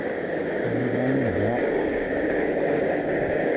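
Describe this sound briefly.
Mountain stream rushing steadily over boulders and a small cascade.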